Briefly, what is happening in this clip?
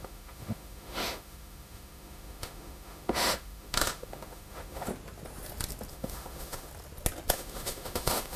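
Packaging on a sealed box of trading cards being torn open by hand: a few short rips.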